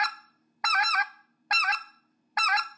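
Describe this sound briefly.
Specklebelly goose call blown by mouth, giving the T-hit, a speck's two-note yelp.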